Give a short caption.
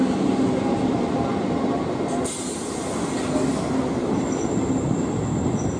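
Electric multiple unit local train rolling past along the platform with a steady rumble of coaches on the track.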